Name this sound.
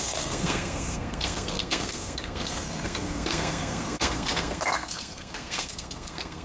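spray paint can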